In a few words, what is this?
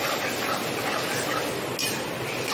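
ladle stirring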